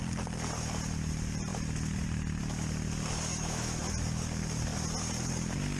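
Four-wheeler (ATV) engine running steadily while towing a sled, its note shifting slightly about five and a half seconds in, over a steady high hiss from the plastic sled sliding over snow.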